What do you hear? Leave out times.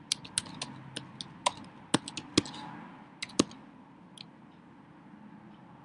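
Computer keyboard typing.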